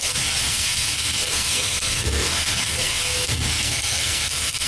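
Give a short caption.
A few faint clicks and soft taps of a fork laying fried onion onto raw mince patties, with two soft low thumps, over a steady faint hiss.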